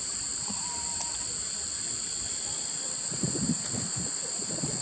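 Steady, high-pitched insect chorus, an unbroken drone with two shrill pitches, from a summer meadow of flowers. Muffled human voices come in over it about two-thirds of the way through.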